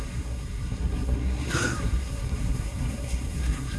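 Steady low road and engine rumble of a car driving, heard from inside the cabin. A short, faint sound comes a little before halfway through.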